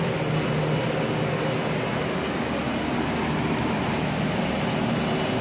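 Steady hum and rush of building ventilation or a heating unit, with a faint low drone.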